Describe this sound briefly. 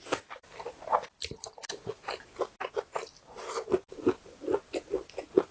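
Close-miked chewing of a mouthful of food, with many quick crunchy bites in close succession.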